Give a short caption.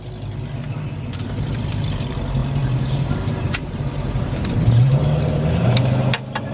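Impact wrench hammering on a rear lower control arm bolt.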